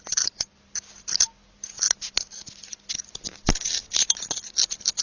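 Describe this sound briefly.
Metal pick scraping and picking packed lint out of a phone's charging port, heard close up: irregular scratchy clicks and rasps.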